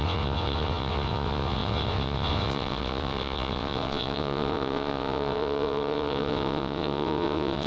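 Honda Civic's D15B7 1.5-litre four-cylinder engine with a cone intake filter, heard from inside the cabin. It runs with a steady drone at first, then about four seconds in it pulls hard with the pitch rising steadily, and near the end the rise cuts off and the engine settles to a lower, steady note.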